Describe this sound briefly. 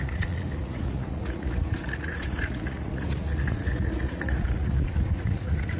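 Small plastic stroller wheels rolling and rattling over rough pavement as a steady rumble, with a few sharp clicks.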